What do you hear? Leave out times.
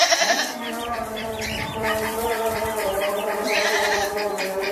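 Goats bleating in wavering, drawn-out calls over a steady low tone.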